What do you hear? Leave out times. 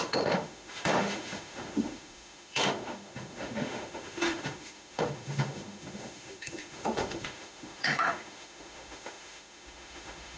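Espresso preparation clatter: metal portafilter and tamper clicking and knocking.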